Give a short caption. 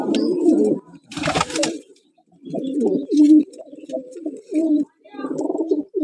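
A flock of domestic low-flyer (patti walay) pigeons cooing in overlapping, repeated bouts.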